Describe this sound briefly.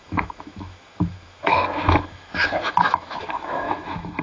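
Underwater clicks and knocks of spearfishing gear, the metal spear shaft and speargun, as a speared fish is handled on the shaft. The sharp knocks come irregularly.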